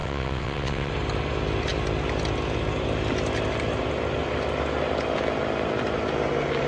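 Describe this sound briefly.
Kubota BX compact tractor's three-cylinder diesel engine running steadily while working a rear snow blade.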